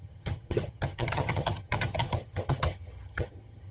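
Typing on a laptop keyboard: a quick run of keystrokes starting about half a second in and lasting about two and a half seconds, then one last single tap.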